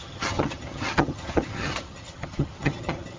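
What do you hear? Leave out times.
A litter of newborn kittens purring low.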